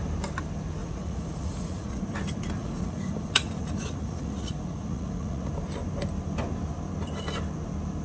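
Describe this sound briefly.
Hands handling a miniature oven's thin metal-foil tray and a tiny plate: scattered small clicks, taps and crinkles.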